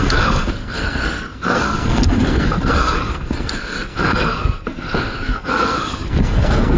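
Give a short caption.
Mountain bike ridden over a rough, wet trail: knocks and rattles from the bike over roots and stones.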